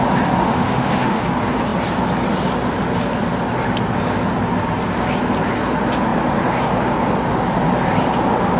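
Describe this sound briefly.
Oiled hands gliding over and kneading bare skin of a thigh: soft slick rubbing strokes that recur irregularly, over a steady background hum.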